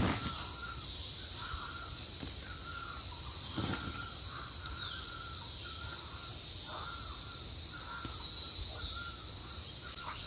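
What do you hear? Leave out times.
Insects droning steadily at a high pitch.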